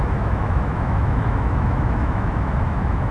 Tolleson Park, McCauley Rd, Smyrna, GA, USA - 2020 Winter Solstice Stargaze
A member of my family and I were here in order to view the great conjunction between Jupiter and Saturn on the solstice. A couple of other families were also here for the viewing, but they leave at the beginning of the recording. There's a little bit of wind blowing the leaves around and traffic is heard in the background. Taken with the onboard unidirectional mics of the Tascam Dr-100mkiii.
Georgia, United States